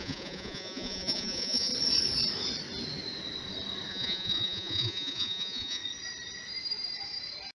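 Passenger train rolling past close by on a station track: a steady clattering rumble with a thin, high wheel squeal that slowly falls in pitch, cut off abruptly near the end.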